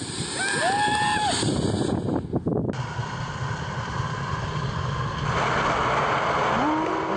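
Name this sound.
firework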